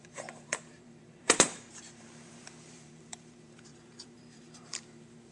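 Light clicks and taps of International 460 tractor carburetor parts being handled and fitted together, the venturi and gasket going into the carburetor body. The loudest is a sharp double clack about one and a half seconds in, with a few softer ticks, over a steady faint low hum.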